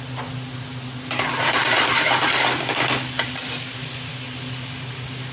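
Grated onions, green chillies and bay leaves frying in hot mustard oil in a metal pan, sizzling steadily. About a second in, a metal ladle stirs them: the sizzle swells for about two seconds, with a few sharp scrapes and clicks of the ladle against the pan.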